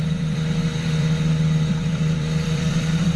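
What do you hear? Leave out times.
Engine and pusher propeller of a flying boat, a flexwing microlight trike with an inflatable boat hull, running steadily in flight over a steady hiss.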